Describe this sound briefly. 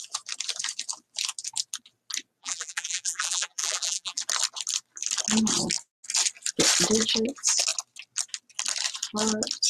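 Clear plastic bags of small craft embellishments crinkling as they are handled and rummaged through, in irregular bursts with short pauses.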